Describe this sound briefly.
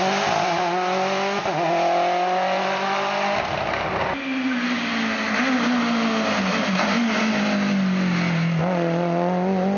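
Rally cars driven flat out past a stage roadside, one after another: engines revving up and dropping with each gear change and lift, among them a classic Porsche 911, a Mini rally car and a Renault Clio.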